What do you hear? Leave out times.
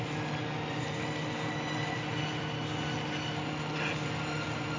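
Metal tongs tossing and stirring stir-fried yakisoba noodles in a frying pan.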